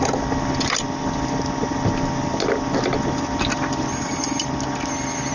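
Small clicks and rattles of plastic and metal parts as a 3D-printer hotend is pushed and fitted into the printer's toolhead, over a steady hum.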